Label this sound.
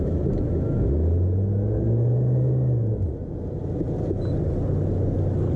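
outboard motor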